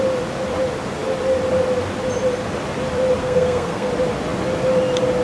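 A steady hum on one pitch that wavers slightly, over a faint background hiss.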